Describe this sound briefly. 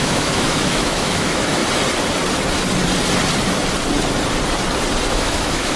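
Heavy rain falling steadily, with low rolling thunder rumbling through it.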